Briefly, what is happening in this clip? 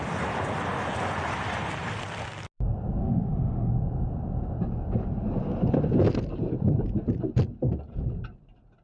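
A steady rush of water as a pickup truck drives through flood water on a road, swelling as it passes.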